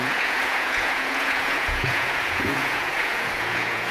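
Congregation applauding steadily, with faint voices underneath.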